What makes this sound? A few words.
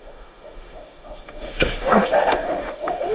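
owl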